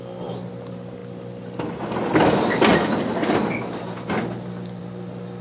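A garage door being raised, squealing and rattling for about three seconds, loudest about half a second in. Under it runs the steady hum of the arcing microwave oven, still running.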